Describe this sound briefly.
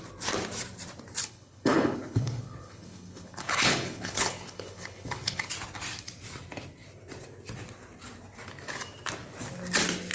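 Plastic packaging crinkling and rustling as a sealed mouse packet is opened, with cardboard box and insert being handled. The sounds are irregular crinkles and short taps.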